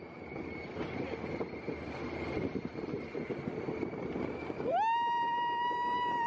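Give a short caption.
Test Track ride car speeding around the outdoor loop, with a dense rush of wind and track noise.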